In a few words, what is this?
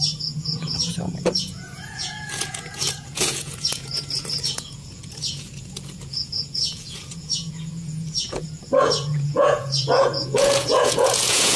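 rooster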